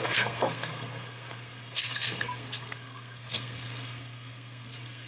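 Small clicks and clatters of parts and connectors being handled on an opened MacBook Pro, in four short groups, the loudest about one and a half seconds in.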